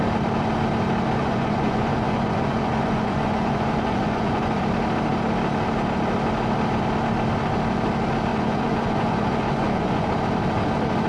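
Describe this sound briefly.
A fire engine's heavy diesel engine idling with a steady low hum.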